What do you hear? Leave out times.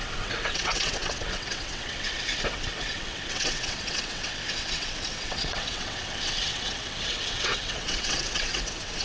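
A moving bicycle rattling and clinking over bumps in the path, with many scattered sharp clicks over a steady wash of road and wind noise.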